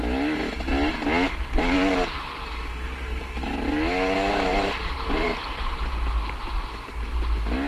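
Dirt bike engine revving up and down in short bursts of throttle while riding singletrack, over a steady low rumble of wind on the microphone.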